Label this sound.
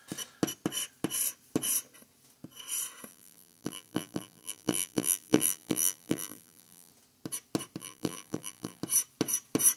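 lottery ticket scratching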